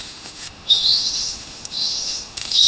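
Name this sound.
bird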